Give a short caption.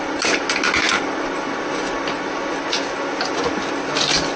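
Spoon clicking and tapping against a salt container and cooking pot as salt is spooned into the meat.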